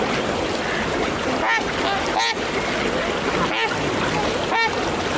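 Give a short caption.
Geese honking.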